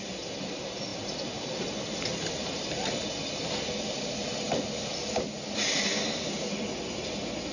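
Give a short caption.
Small electric commuter train rolling in along the rails and coming to a stop, its wheels and motors running steadily.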